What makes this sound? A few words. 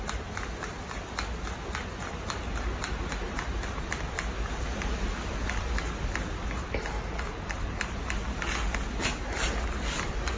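control cable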